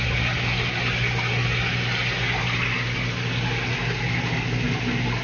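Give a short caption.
Pond water running and splashing steadily, as from a filter return pouring into the pond, over a low steady hum.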